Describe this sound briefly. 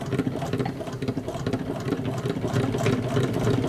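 Hand-cranked Hexagon shuttle sewing machine (built by Standard Sewing Machine Co., Cleveland) sewing.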